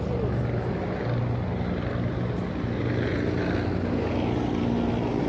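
Helicopter flying low and fast: a steady rotor and engine drone that grows slightly louder in the second half.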